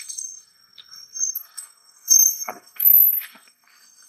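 Birds chirping: two short, high-pitched chirps about two and a half seconds in, over a faint steady high whine.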